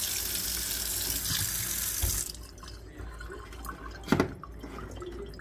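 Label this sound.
water tap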